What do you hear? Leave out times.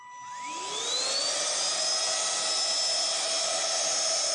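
Xiaomi Shunzao cordless handheld vacuum cleaner switched on and run in the air.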